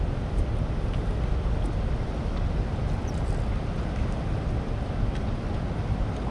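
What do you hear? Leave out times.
Steady rushing of churning water below a dam's spillway, a constant noise heaviest in the low end.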